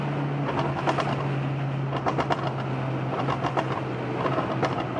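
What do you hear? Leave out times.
Cabin sound of a tuned Alfa Romeo Giulia's 2.0-litre turbocharged four-cylinder under way: a steady engine drone, broken by irregular clusters of sharp exhaust pops and crackles from the tune.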